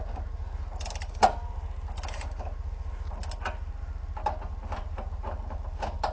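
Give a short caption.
Socket ratchet wrench clicking in short strokes as the nut on an Andersen No Sway hitch's chain tensioning bolt is tightened.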